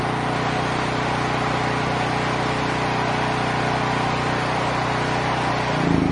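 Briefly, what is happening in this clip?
Portable generator's single-cylinder engine running steadily.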